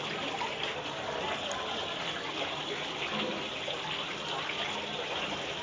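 Small artificial waterfall running steadily, water splashing into a mini decorative pond.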